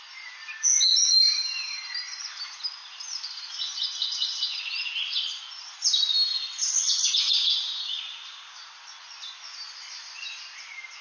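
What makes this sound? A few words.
bird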